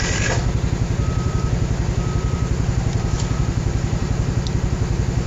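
Soil and peanut-plant foliage rustle briefly at the start, ending about half a second in, as the plant is lifted from the bin. Under it a steady low hum with a fast, even throb runs throughout, like a fan or small motor, and three faint short high tones sound about a second apart early on.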